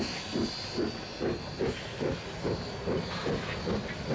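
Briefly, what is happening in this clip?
Steam locomotive A 428 working hard as it passes.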